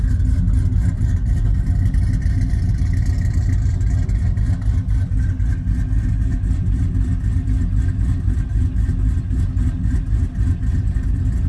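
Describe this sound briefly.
Chevrolet Trailblazer SS's 408 cubic-inch stroker V8 (built on a 6.0L LQ9 iron block, BTR stage 3 camshaft, long-tube stainless headers) idling steadily, with no revs.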